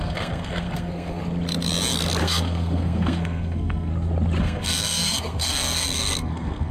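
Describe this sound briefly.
Yamaha WaveRunner jet ski engine idling with a steady low hum, while short sharp splashes of water slap against the hull throughout.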